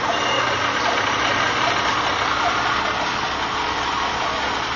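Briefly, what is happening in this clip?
CNC milling machine's end mill cutting a metal plate under a coolant spray, with the spindle running.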